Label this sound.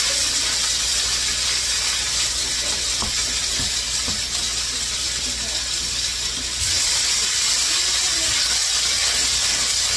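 frying noodles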